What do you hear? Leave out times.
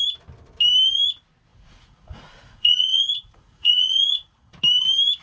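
Smoke alarm going off in the temporal-three pattern.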